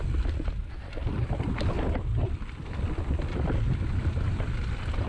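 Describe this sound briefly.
Mountain bike riding down a dirt singletrack: wind buffeting the action camera's microphone over a steady rumble of tyres on dirt, with many small rattles and knocks from the bike jolting over the rough trail.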